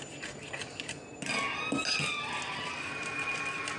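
A metal spoon stirring thick cake batter in a bowl, with a sharp clink against the bowl about two seconds in. A faint steady tone runs beneath it through the second half.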